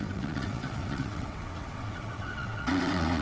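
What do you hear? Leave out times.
Bizon Z056 combine harvester running as it cuts rye, its diesel engine and threshing machinery giving a steady drone.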